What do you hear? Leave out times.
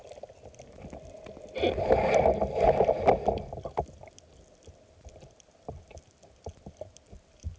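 Muffled water sloshing and bubbling around a camera held underwater, coming in irregular surges.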